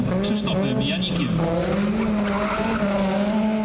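Honda Civic Type-R rally car's four-cylinder engine revving hard, its pitch rising and falling as the car is thrown through a tight turn, with tyre squeal from about halfway through.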